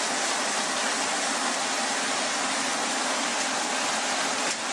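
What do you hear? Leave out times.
Steady, loud machinery noise of a puffed corn snack processing line running, an even hiss with no distinct rhythm.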